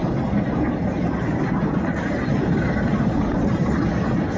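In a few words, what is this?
background noise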